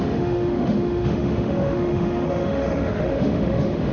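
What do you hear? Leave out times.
JR 115 series electric multiple unit pulling out and running, with a steady rumble and hum and wheels clicking over rail joints.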